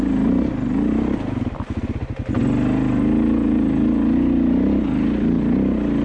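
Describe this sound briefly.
Dirt bike engine working up a rocky singletrack climb, its pitch rising and falling with the throttle.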